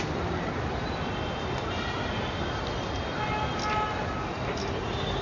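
Steady low rumbling background noise at an even level, with faint voices and a few light clicks.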